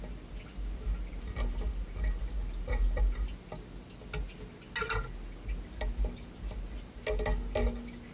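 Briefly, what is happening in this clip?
Irregular small metal clicks and taps of a screwdriver and gloved hands working on a well pump pressure switch and its fittings.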